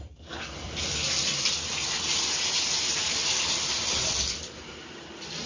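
Water gushing from a bathtub spout after the shower mixing valve is turned on. About four and a half seconds in, the rush changes as the freshly repaired spout diverter is pulled to send the water up to the shower head, testing that the spout no longer leaks.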